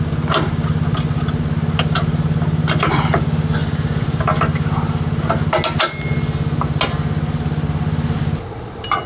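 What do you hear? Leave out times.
Metal parking-brake shoes and spring hardware clinking and tapping in irregular, sharp clicks as they are handled and fitted against a rear brake backing plate.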